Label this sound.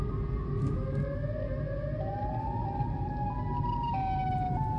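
siren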